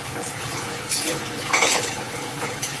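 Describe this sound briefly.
Ripe jackfruit flesh being pulled apart by hand and chewed.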